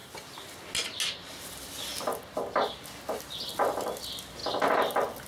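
Metal tool clicking and scraping against the old drive shaft seal and the gearbox casing as it is prised out of a VW 1303S gearbox, with a sharp click about half a second in and a louder clatter near the end as the stubborn, metal-cased seal comes free.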